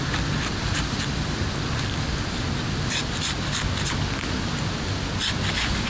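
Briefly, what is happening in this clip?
A knife cutting and scraping fibrous palmyra palm fruit on a wooden chopping block.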